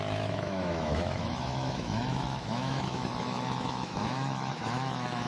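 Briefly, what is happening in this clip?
Two-stroke Stihl chainsaws, an 070 and an MS 381, running at full throttle while cutting through a mahogany trunk, two saws at once for much of the time. The engine pitch keeps wavering up and down as the chains bog in the wood and pick up again.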